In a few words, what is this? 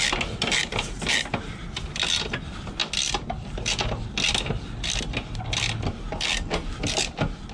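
ratchet wrench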